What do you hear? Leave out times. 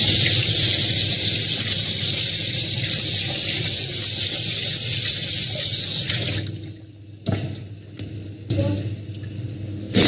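Kitchen tap running into a sink.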